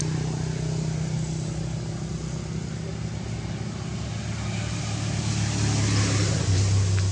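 A motor vehicle's engine hums steadily. It swells louder for a couple of seconds near the end as it passes, and its pitch drops about six and a half seconds in.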